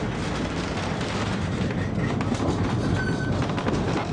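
Steady running noise from inside a moving passenger vehicle, with rattles and clicks and a short high squeal about three seconds in.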